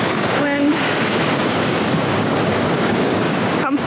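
Waves breaking and washing up a sandy beach, a steady rushing noise, with some wind on the microphone mixed in.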